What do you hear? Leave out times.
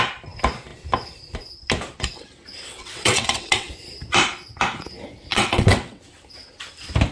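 Irregular clicks and knocks of a screwdriver and the metal chainsaw crankcase halves being handled on a workbench as the case is worked together.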